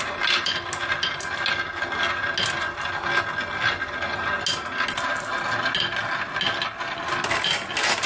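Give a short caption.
Several glass marbles rolling along the grooves of carved wooden zigzag and serpentine marble-run tracks: a steady rolling rumble with many irregular clicks as they knock against the turns and each other.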